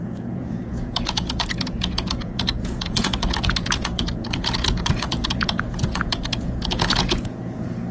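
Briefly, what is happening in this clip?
Rapid keyboard typing.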